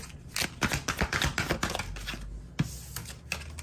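A deck of tarot cards being shuffled by hand: a quick run of card flicks lasting about a second and a half, a short pause, then a few more flicks near the end.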